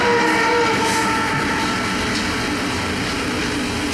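Exaggerated, drawn-out voiced yawns from several people, overlapping: long held tones that slowly sink in pitch.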